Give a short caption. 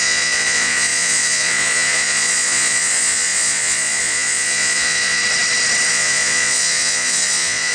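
Sandblast cabinet gun firing aluminum oxide grit against a steel part, a steady hiss of air and abrasive stripping old paint and rust.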